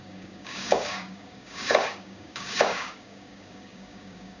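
Kitchen knife slicing a red onion into thin rings on a wooden cutting board: three sharp cuts about a second apart.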